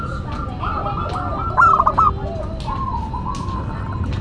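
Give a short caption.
Zebra dove (perkutut) cooing.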